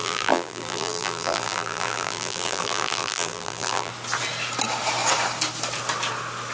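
Scattered clicks, taps and knocks of things being handled in a room, with one sharp knock about half a second in, over a steady low hum.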